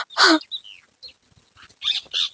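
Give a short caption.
A woman crying: irregular short sobbing bursts, a few of them breaking into a brief falling wail.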